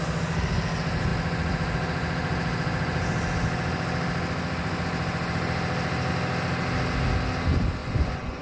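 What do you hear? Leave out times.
Hutte HBR 203 D crawler drill rig running on its power pack: a steady engine-and-hydraulics hum that shifts in pitch and level as the controls are worked.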